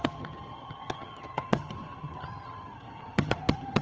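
Fireworks display: aerial shells bursting overhead in a series of sharp bangs, several in the first two seconds and a quick run of four near the end.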